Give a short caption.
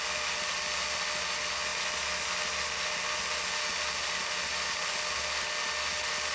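A home-movie film projector running: a steady motor whir with a fast, fluttering low pulse under a constant hiss.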